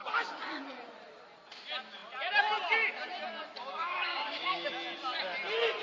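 Several men's voices chattering and calling out over one another, louder from about one and a half seconds in.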